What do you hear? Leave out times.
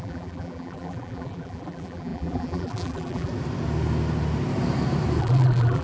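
Cummins ISL9 inline-six diesel of a NABI 40-SFW transit bus, heard from on board, idling steadily.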